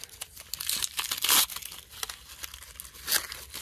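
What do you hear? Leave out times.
Foil-backed gift wrapping paper torn and crinkled by hand.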